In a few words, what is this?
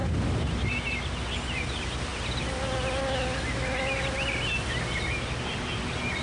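insect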